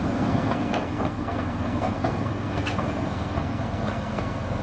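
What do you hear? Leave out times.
ÖBB class 2067 diesel-hydraulic shunting locomotive's engine running steadily as it rolls past, with a few sharp clicks of its wheels over the rail joints.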